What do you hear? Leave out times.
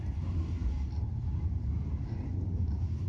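Siemens Avenio low-floor tram moving off past at close range.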